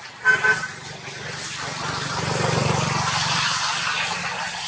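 A motor vehicle passing: its engine and road noise swell to a peak about three seconds in, then fade. A brief pitched sound comes about half a second in.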